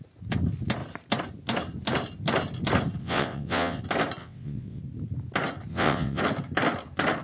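Hammer nailing wooden roof slats, in steady strokes of about two and a half a second: a run of about ten, a pause of about a second, then about six more.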